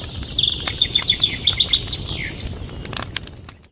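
Small birds chirping in a quick run of high, rapid chirps for about the first two and a half seconds, over a low steady outdoor rumble with scattered clicks.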